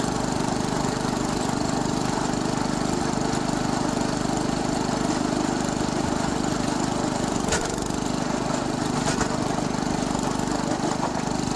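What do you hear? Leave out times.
Wheel Horse 856 garden tractor's 8 hp Kohler single-cylinder engine running steadily under load while plowing snow.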